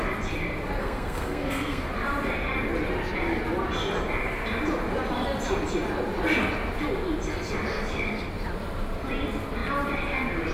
Laoximen Station, Shanghai - walking in the Station
walking in the Laoximen Station, Binaural recordings, Zoom H6+ Soundman OKM II
Huangpu, Shanghai, China, 28 November 2013, ~13:00